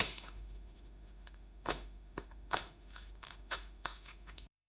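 A bunny-shaped plastic slime container is handled and opened by hand, giving a string of sharp, irregular plastic clicks and sticky crackles. The sound cuts off abruptly near the end.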